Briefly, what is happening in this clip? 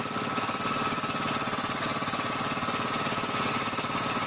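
Outrigger boat's engine running steadily while the boat is under way.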